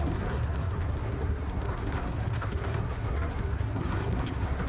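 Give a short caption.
A 1929 Ford Model A mail truck's four-cylinder engine and road noise heard from the driver's seat while cruising at steady speed. Over the even low rumble comes a light, constant rattling from the sliding door between the cab and the cargo area, loose on its hanging rollers.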